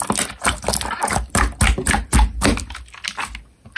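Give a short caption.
Hands squishing and pressing a clear blue slime, making sticky clicks, crackles and air-bubble pops.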